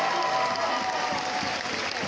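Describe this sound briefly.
Audience applauding steadily.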